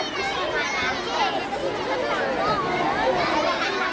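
A crowd of children's voices chattering and calling out over one another, cutting in abruptly.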